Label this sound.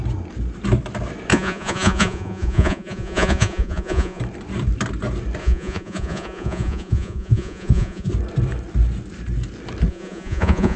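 running water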